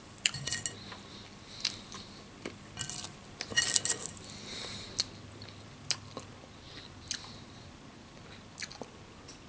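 A person chewing and biting food, with irregular crisp crunches that come thickest around three and a half seconds in and thin out after that.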